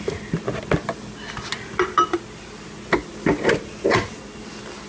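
A blender jar being gripped and handled on a countertop near drinking glasses: a scatter of light knocks and clicks, the sharpest about four seconds in.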